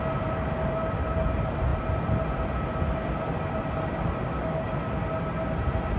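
Trenord passenger train rumbling across a steel truss railway bridge, a low uneven rumble with a steady high whine held over it.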